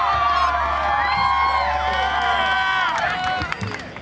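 Audience cheering and whooping, many voices at once, dying away about three and a half seconds in.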